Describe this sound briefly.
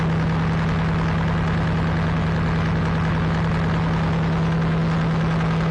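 Caterpillar 3412 V12 diesel engine on a 550 kW generator set running steadily, freshly started after years of sitting.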